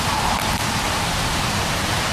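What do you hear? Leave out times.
Steady rushing of wind and waves, with a flickering low rumble of wind on the microphone. A few sharp clicks stand out.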